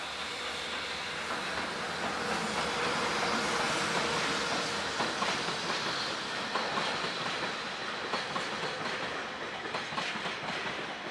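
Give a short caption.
JR Freight EH500 electric locomotive passing close by at the head of a long freight train of Taki 1000 oil tank wagons.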